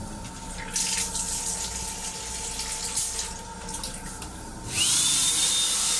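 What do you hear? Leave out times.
Sink faucet running in an M7 commuter railcar restroom, over the steady running hum of the train car.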